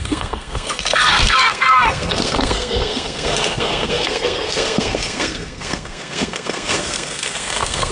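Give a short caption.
Footsteps, scuffs and the rustle of dry grass and brush, with scattered knocks and clicks, as someone clambers among boulders.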